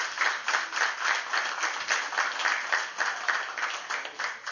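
Audience applauding: a small room of dinner guests clapping their hands steadily and fast.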